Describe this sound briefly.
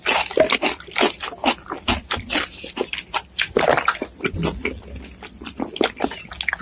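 Close-miked eating and drinking mouth sounds: crunching and chewing tortilla chips, with slurps of chocolate bubble milk tea through straws, in dense rapid crackles and clicks.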